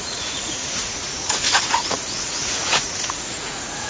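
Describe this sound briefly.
Steady high-pitched insect chorus that swells and fades in a repeating pattern.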